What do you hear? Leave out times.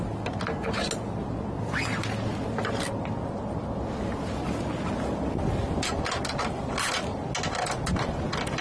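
Irregular metallic clicks and clinks of hand tools and metal parts being handled on a mower deck's pulleys and belts, in scattered single and clustered knocks.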